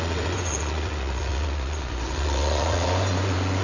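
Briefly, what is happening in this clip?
2010 CAT 545C grapple skidder's diesel engine running under load as the machine drives and manoeuvres, its pitch rising and falling with the throttle.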